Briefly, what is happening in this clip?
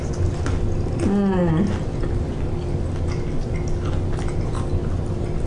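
Close-up chewing and biting of a crunchy, batter-fried Korean cheddar corn dog, with small crunch clicks.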